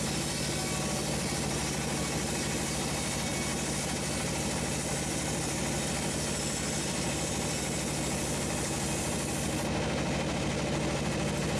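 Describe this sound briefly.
Band sawmill running, its motor giving a steady hum while the band saw blade cuts lengthwise through a teak log.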